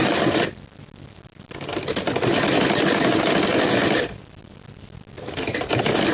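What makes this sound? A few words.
sewing machine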